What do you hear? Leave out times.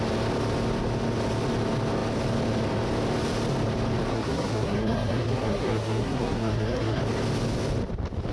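Speedboat engine running steadily under way, with the rush of water from the hull and wake, and wind buffeting the microphone.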